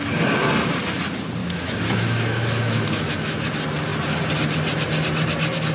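Shop rag rubbing and wiping spilled oil off a freshly installed oil filter and oil pan: soft, repeated scrubbing strokes, cleaning the engine so any leak will show.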